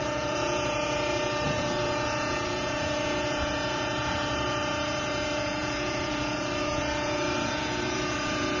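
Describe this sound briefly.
Hydraulic power unit of a vertical clothing baler, an electric motor driving the hydraulic pump, running with a steady hum.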